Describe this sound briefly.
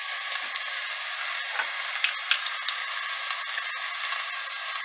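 Chopped onion and garlic sizzling steadily in a stainless steel sauté pan, with a few clicks of a spatula and lid against the pan.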